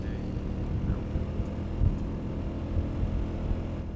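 Honda Helix scooter's single-cylinder engine running steadily at cruising speed, under wind and road noise. A single thump about two seconds in.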